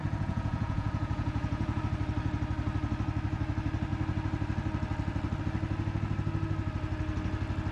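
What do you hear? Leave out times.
MT8-070 Mini walking tractor's engine running steadily while ploughing.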